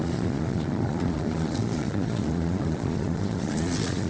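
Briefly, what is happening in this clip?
Escalator running: a steady low mechanical hum and drone from the moving steps and drive, with an occasional light click.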